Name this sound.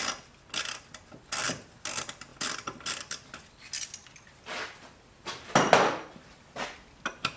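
ratchet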